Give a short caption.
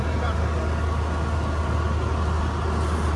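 Combine harvester's diesel engine running under way on the road, a steady low drone heard from the driver's seat.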